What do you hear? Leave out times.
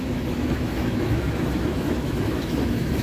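Rail train flatcars rolling past at a steady pace, a continuous rumble of steel wheels on the rails with light clickety-clack over the joints.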